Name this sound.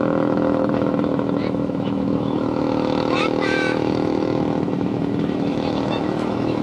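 engine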